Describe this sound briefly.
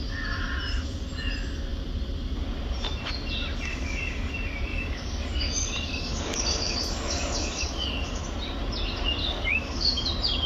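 Many small birds singing and chirping together, a busy chorus of short, high calls, over a steady low background rumble.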